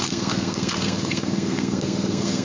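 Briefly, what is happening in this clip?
Steady low drone of a motor running at an even speed, with a fine rapid pulse. Scattered light clicks and small water splashes on top as a wire-mesh fish trap is moved in shallow water.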